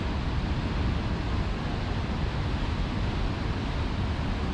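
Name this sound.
waterfall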